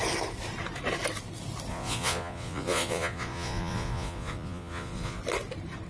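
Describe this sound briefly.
Paper crinkling and rustling with a rubber glove as small paper craft pieces are handled, broken by irregular sharp clicks and taps.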